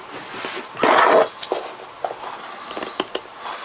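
Handling noise from a fixed-blade knife and a wooden stick being picked up off a wooden tabletop and brought together for carving. One louder rustling scrape about a second in, then light scattered clicks and scratches.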